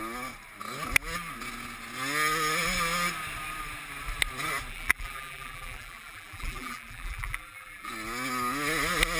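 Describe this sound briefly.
Dirt bike engine revving up and dropping back again and again as it accelerates and backs off around a motocross track, heard from the rider's helmet with wind noise and a few sharp clicks.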